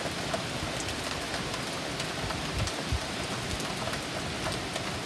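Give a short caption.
Rainstorm: steady rain falling on leaves and surfaces, an even hiss with many scattered individual drop ticks.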